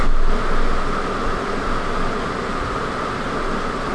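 Steady low hiss of room tone and microphone noise, with a brief low rumble in the first half-second and no distinct sounds after it.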